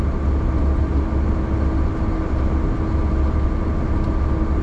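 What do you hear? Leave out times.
Vehicle engine running steadily, heard from inside the cab as a constant low rumble with a steady hum over it.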